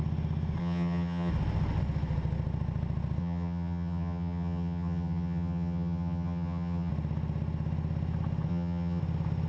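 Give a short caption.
Harley-Davidson Road King's V-twin engine running steadily, its low note briefly changing a few times.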